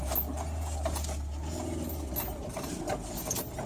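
Off-road 4x4's engine running low and steady, heard from inside the cabin, with the body and fittings rattling and knocking over rough track. The engine hum drops away a little past halfway.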